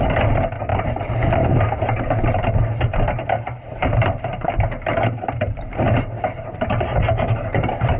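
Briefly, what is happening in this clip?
Underwater, a wire box-style crab trap and its bait holder rattle and knock almost without pause as a sea lion tugs and bites at the bait inside, heard through the camera's waterproof housing. The clatter is dense and rapid, with a few short lulls.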